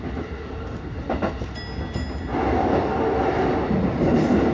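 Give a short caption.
Keihin-Tohoku line electric commuter train running, heard from inside the car.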